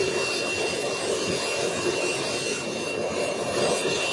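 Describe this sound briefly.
Gas-fired forge burner running steadily, heating a steel blade to hardening temperature.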